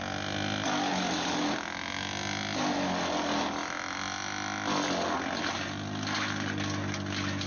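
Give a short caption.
A machine's engine running.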